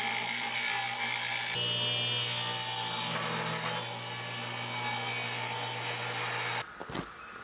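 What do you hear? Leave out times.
Table saw running, its blade ripping a 2x4 lengthwise into thin furring strips, with a steady motor hum under the cutting noise.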